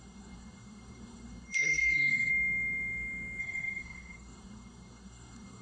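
A smartphone's text-message notification chime: a single clear ding that rings out and fades over about two and a half seconds, against faint room hiss.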